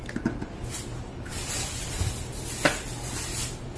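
Spoon stirring thick flour-and-milk hotcake batter in an aluminium pot: soft scraping and squishing, with one sharp click a little under three seconds in.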